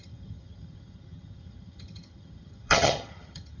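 A snare drum sample from an online beat-making program, played once about three seconds in: a single sharp crack that fades quickly.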